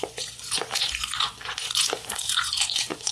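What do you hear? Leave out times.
A person chewing a soft, fruit-shaped Japanese wagashi sweet close to the microphone.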